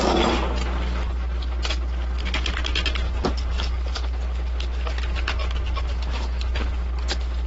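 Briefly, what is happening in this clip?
Spring clamps being snapped onto a glued laminated canoe stem on its bending form: scattered clicks and knocks of the clamps' jaws and handles.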